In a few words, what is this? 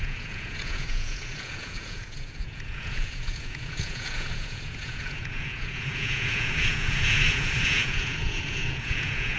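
skis on snow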